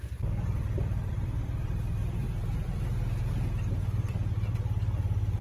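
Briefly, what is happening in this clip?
Utility vehicle's engine chugging at a slow, even beat.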